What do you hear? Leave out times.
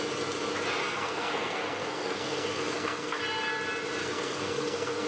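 H-beam welding line running: a steady machine hum under a dense crackling hiss.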